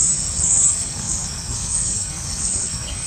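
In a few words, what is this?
woodpecker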